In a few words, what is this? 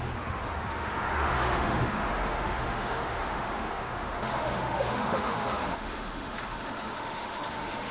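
frying oil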